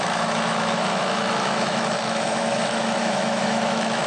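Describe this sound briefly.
Milling machine running with a roughing end mill cutting the teeth into a brass-coloured jaw blank.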